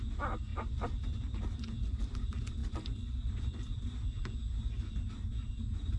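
Newborn puppies suckling at their mother dog, with a quick run of four short sounds about half a second in and a few faint sucking clicks later, over a steady low rumble.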